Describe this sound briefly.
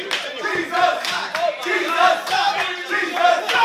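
A small wrestling crowd around the ring shouting and yelling.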